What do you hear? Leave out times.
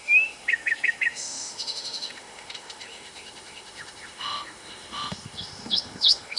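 Nightingale singing: a string of varied phrases with short pauses between them, mixing repeated piping notes, fast rattling trills and quick slurred whistles.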